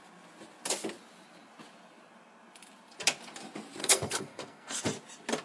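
Plastic butter tub knocking and scraping against the refrigerator's wire shelf as a rabbit pulls it down. Two quick knocks about half a second in, then a run of clattering knocks from about two and a half seconds in.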